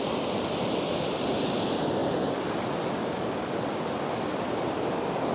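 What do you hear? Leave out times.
Ocean surf breaking on a sandy beach: a steady, even rush of waves.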